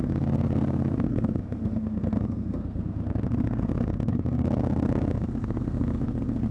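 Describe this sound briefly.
Triumph Scrambler 1200 XC's parallel-twin engine running at low road speed.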